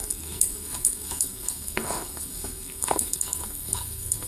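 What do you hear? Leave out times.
Flat spatula stirring and scraping a dry, crumbly semolina and grated-coconut mixture in a non-stick pan, knocking against the pan in irregular sharp clicks and scrapes.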